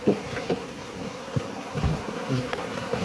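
Honeybees buzzing steadily around stacked hive boxes, with single bees passing close in brief louder buzzes every second or so. The bees are hungry and crawling into the empty hive bodies.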